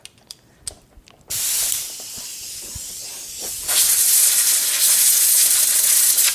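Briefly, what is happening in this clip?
Compressed air from an air compressor hissing out of a blow nozzle as a circuit board is blown clean.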